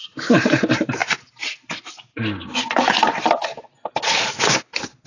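Hands handling a metal trading-card box, sliding the tray into its metal sleeve with scraping and tapping, mixed with indistinct mumbled vocal sounds.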